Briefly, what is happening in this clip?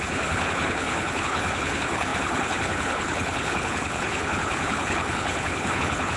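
Engine-driven mobile rice mill running steadily under load while milling rice: a constant engine rumble under a dense, even whirring of the milling machinery.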